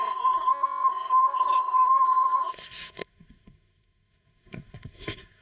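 1995 Chevy S10's dashboard warning tone at key-on: one steady high beep that cuts off suddenly about two and a half seconds in. A few faint clicks and handling noises follow.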